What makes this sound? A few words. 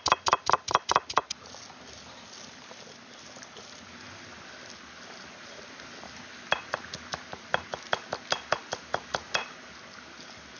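knife chopping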